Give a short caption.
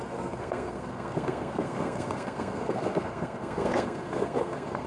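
Scattered small knocks, taps and scrapes of hands working potting soil and pots while repotting succulents, over a steady low outdoor background rumble.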